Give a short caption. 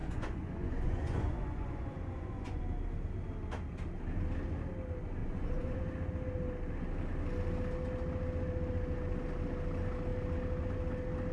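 Hastings diesel-electric multiple unit running along the line, heard from its cab: a steady rumble of engine and wheels on rail.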